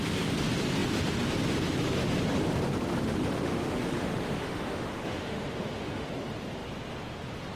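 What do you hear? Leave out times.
Ocean surf with waves breaking on the shore, a continuous rushing hiss.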